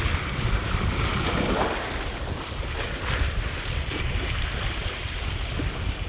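Wind buffeting the microphone as a steady low rumble, with small waves washing and splashing against the rocks of a jetty.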